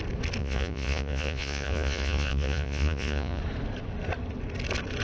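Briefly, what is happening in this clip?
Mountain bike riding over a dirt trail: the steady rumble of wind on the microphone, broken by repeated spells of rattling and clicking as the bike and tyres go over rough ground.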